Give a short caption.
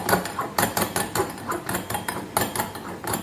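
Hand whisk beating egg whites and sugar in a glass bowl.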